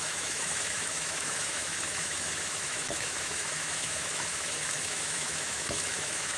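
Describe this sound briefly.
A long knife striking a wooden stump chopping block as it slices cheese.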